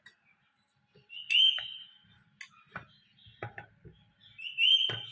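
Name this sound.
whistle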